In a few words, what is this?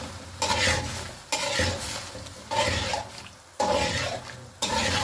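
stirring pan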